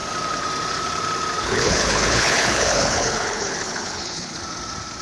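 Lada Priora's 16-valve four-cylinder engine idling smoothly, described as whispering, freshly rebuilt with new piston rings, valve stem seals and hydraulic lifters to cure heavy oil burning. A steady high whine stops about a second in, and a louder rush of noise swells about one and a half seconds in, then fades over the next two seconds.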